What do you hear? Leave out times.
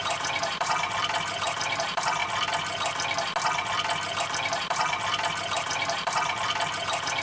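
Water running and splashing steadily, with a dense patter of drips.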